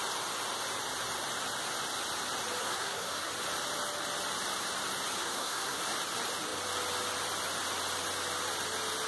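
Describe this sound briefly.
Steady rain pouring down on tree leaves, an even, dense hiss.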